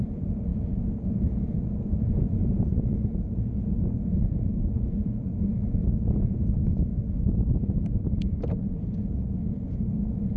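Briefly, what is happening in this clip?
Wind buffeting the microphone over a steady low road rumble during a fast downhill descent.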